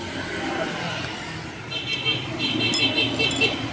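A motor vehicle passing on the road, its noise swelling steadily, with faint voices in the background. A high-pitched tone pulses on and off in the second half.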